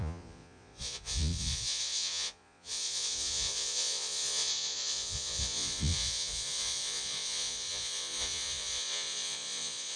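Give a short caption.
Stick (shielded metal arc) welding arc from a SUZUKID IMAX80 welder.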